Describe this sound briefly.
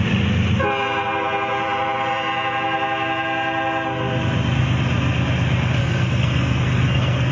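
Freight train passing with its diesel locomotives running loud and steady.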